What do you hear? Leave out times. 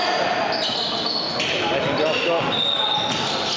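Basketball game sounds in a gym: a basketball bouncing on the hardwood floor as it is dribbled, as a string of short sharp strikes, with players' voices calling out, echoing in the large hall.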